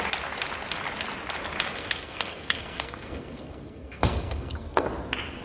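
Scattered sharp claps and taps echoing in a large sports hall, with a dull thump about four seconds in.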